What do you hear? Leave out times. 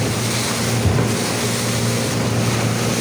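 A boat's outboard motor running steadily at cruising speed, a constant low hum, under the rush of water and spray along the hull and strong wind buffeting the microphone.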